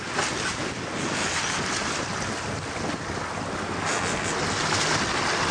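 Steady wind noise on the microphone over a boat's engine and water washing along the hull at sea.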